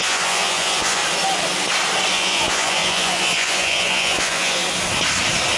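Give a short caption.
Italian FS Class 741 steam locomotive hissing steam steadily.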